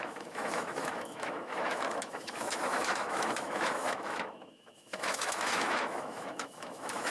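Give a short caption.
Monofilm windsurf sail crinkling and crackling as it is handled and flexed.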